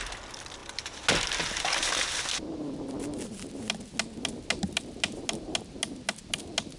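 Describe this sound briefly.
Hand-forged axe on a hickory handle chopping into a standing tree trunk.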